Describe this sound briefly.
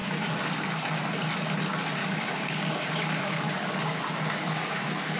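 Water pouring steadily from a tap into a filling bathtub.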